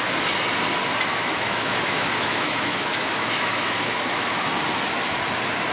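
Steady, loud din of bottling-line machinery and conveyors running, a continuous mechanical rumble and hiss with a faint steady whine.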